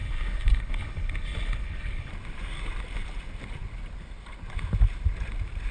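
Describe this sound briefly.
Water washing along the hull of a small El Toro sailing dinghy under sail.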